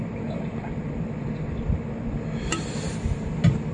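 Beer being poured quietly from a glass cylinder into a small sample glass. Near the end there are two short glass clinks, the second louder, as the glassware knocks together or is set down.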